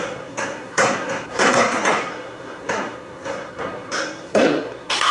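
Irregular metallic clanks and knocks, about a dozen, some with a short ring; the loudest come about one and a half seconds in and twice near the end.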